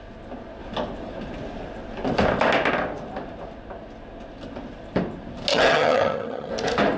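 Foosball play: the hard ball struck by the rod figures and knocking against the table in a few sharp knocks, the loudest about five and a half seconds in, as a goal is scored.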